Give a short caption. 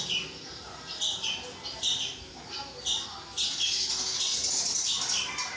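Red-whiskered bulbul nestlings begging.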